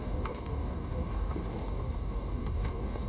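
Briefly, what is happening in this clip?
A cat crunching dry food.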